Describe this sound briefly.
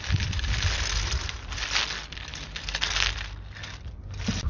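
Wire-cage nut gatherer (WOLF-Garten multi-star fruit collector with the small basket) being rolled over a lawn, its wires pushing through the grass and scooping walnuts into the cage.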